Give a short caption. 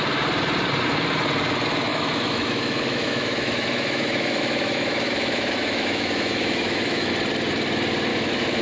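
Diesel engines of a slow-moving multi-axle heavy-haul trailer rig running steadily, including a small engine-driven unit on the trailer deck close by.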